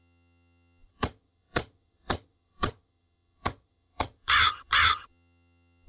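Six sharp knocks, four evenly spaced about half a second apart, then after a short pause two more, followed by a crow cawing twice.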